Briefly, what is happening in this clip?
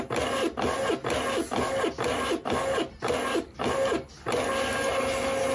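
Munbyn thermal label printer's feed motor running after its button is pressed, advancing the label paper.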